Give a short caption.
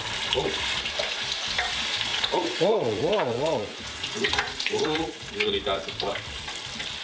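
Hot oil in an electric deep fat fryer bubbling and crackling steadily around a battered half baguette of garlic bread that has just been lowered into it.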